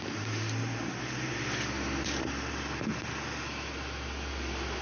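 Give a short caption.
Handling noise from a phone being moved about: a low, uneven rumble on its microphone.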